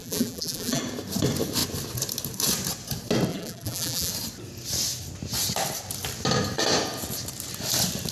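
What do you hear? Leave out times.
Unpacking by hand: irregular clinks and knocks of metal machine parts being lifted out of styrofoam packing, with rustling of plastic wrap.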